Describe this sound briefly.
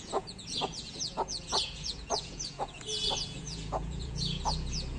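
Newborn chicks peeping constantly in short, high calls, with a mother hen clucking in short low notes.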